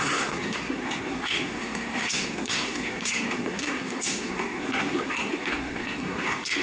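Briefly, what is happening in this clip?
Close-miked wet chewing and lip-smacking as a person bites and sucks boiled chicken off the bone.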